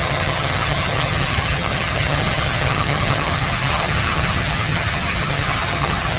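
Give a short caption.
Sea surf washing onto a beach, a steady rushing hiss, with wind buffeting the microphone in an uneven low rumble.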